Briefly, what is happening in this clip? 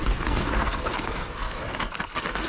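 Mountain bike riding down a snow-covered trail: a steady rushing noise from the moving bike, broken by frequent sharp knocks and rattles as it rolls over bumps.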